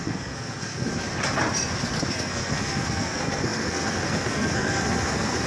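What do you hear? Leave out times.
Container wagons and a CC 201 diesel-electric locomotive (GE U18C) rolling slowly past close by while shunting, with a steady rumble of wheels on the rails. Several short, high squeals come from the wheels.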